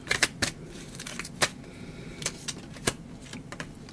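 Tarot cards handled and shuffled by hand, making a series of irregularly spaced sharp clicks and snaps as a card is drawn and laid down.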